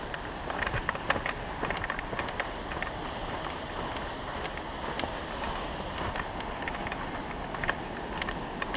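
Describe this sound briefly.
Mountain bike ridden down a rough forest trail through snow and mud: a steady rushing noise with frequent clicks and knocks as the bike rattles over the bumps.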